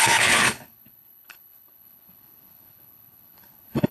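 Cordless drill-driver running briefly, driving a screw into the gear housing of an angle grinder, under a second at the start, then a single faint click about one and a half seconds in.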